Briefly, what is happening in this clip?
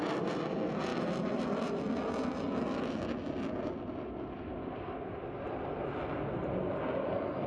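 Jet engine noise from a fighter jet flying overhead.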